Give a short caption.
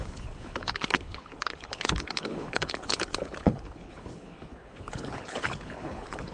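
Irregular knocks, rubs and water sounds of people shifting about in a small river boat as they settle in.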